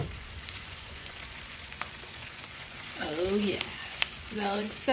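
Hot metal sheet pan of cheese-topped zucchini and turkey bites, fresh from the oven, sizzling with a faint crackle. From about three seconds in come a few short, gliding vocal sounds, the loudest near the end.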